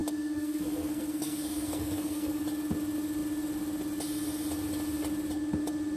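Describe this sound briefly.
Automatic band saw maxi roll paper cutting machine running.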